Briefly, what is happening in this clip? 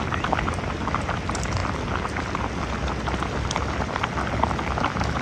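Large pot of water at a rolling boil over a wood fire: a steady bubbling with many small pops.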